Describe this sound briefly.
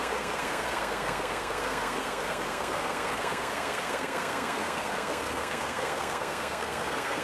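Mountain waterfall pouring down a steep granite rock face, a loud, steady rush of falling and splashing water.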